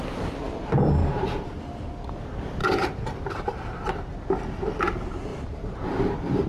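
Wooden nightstand drawer pulled open with a heavy bump about half a second in. Objects inside are then handled and set down: a sharp knock about two and a half seconds in, followed by a few lighter knocks and rustles.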